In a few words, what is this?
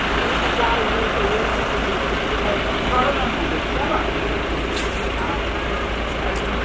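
rooster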